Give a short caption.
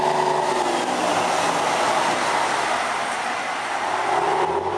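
Diesel-electric rail motor's engine running as the railcar pulls away under power.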